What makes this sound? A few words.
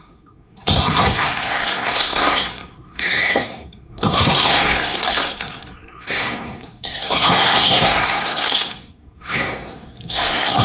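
dry beans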